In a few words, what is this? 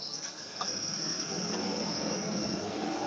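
bus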